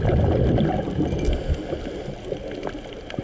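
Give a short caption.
Scuba diver breathing underwater, heard through a GoPro's waterproof housing.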